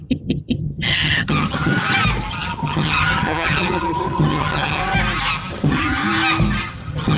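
A short laugh, then repeated honking calls of farm fowl, with wind rumbling on the microphone.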